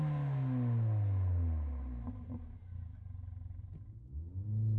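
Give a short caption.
The turbocharged 2.0-litre four-cylinder of a Mercedes-AMG A45 Edition 1, heard from inside the cabin. After a few rising and falling revs it accelerates hard at full throttle, its pitch climbing through the gears of the seven-speed AMG SpeedShift dual-clutch gearbox, with a short crack and a drop in pitch at each upshift.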